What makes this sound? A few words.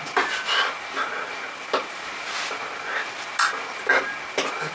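hands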